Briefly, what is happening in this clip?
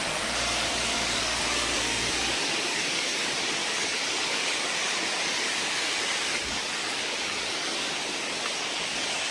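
Water of a small rocky waterfall rushing and splashing down over boulders, a steady noisy rush.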